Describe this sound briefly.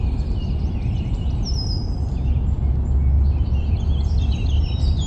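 Forest ambience: several small songbirds singing and chirping over a steady low rumble.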